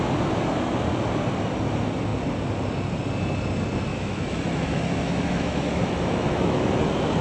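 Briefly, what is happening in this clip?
Motorcycle riding at about 40 mph: wind rushing over an action camera's microphone, with the engine running underneath, its note shifting slightly through the curves.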